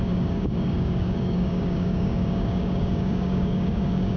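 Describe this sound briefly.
Mercury Pro XS 115 outboard motor pushing a fiberglass boat along under way, running at a steady, unchanging pitch with the rush of the hull through the water.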